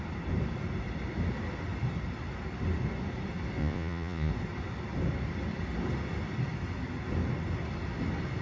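Freight train of car-transporter wagons loaded with vans rolling past at close range, a steady rumble of wheels on rail with an uneven, pulsing loudness. Wind buffets the microphone.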